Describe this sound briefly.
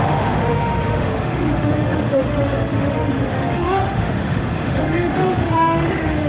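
Engine of an open-sided bus float running steadily as it drives slowly past close by, with people's voices over it.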